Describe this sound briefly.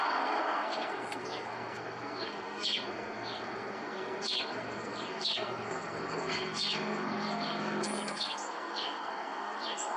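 Rufous hummingbird giving sharp, high chip calls, dozens of them scattered irregularly, over a faint steady hiss.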